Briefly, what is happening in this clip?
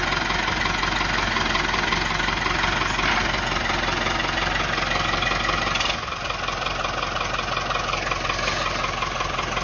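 Hesston farm tractor engine running steadily while its front-end loader lifts a strapped chicken coop.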